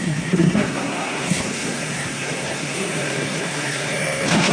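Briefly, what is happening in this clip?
Nissan GT-R's twin-turbo V6 running on a chassis dyno.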